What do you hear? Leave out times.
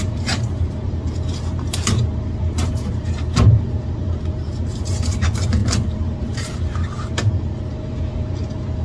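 Knife filleting a whole snapper on a cutting board: irregular crackling and scraping strokes as the blade cuts through scales, skin and flesh, with a few sharper knocks.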